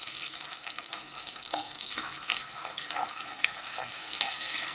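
Chopped tomatoes and shallots sizzling in hot sesame oil in a clay pot as they are stirred with a spoon: a steady hiss with small scrapes and clicks.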